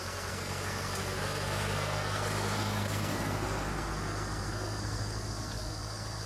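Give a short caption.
Motor vehicles passing slowly along a road, their engines running, over a steady high drone of insects.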